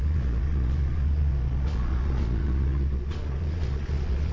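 Motorcycle engine running as the bike rides slowly along, a deep steady rumble whose note changes about two and three seconds in, with a steady hiss over it.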